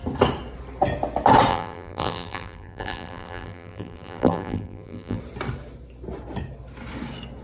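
Ceramic tableware handled on a wooden breakfast table: a mug and a shaker picked up and set down, giving a scattering of irregular knocks and clinks, the loudest about a second in.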